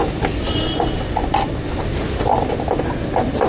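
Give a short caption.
Scattered plastic clicks, taps and rubbing as the Honda City's tail lamp cluster is handled and pressed back into place on the body.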